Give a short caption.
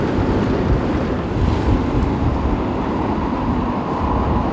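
Wind buffeting the microphone over a choppy sea, with a ro-ro passenger ferry's engines and propeller wash as it manoeuvres astern toward the quay. A faint steady hum runs under the wind noise.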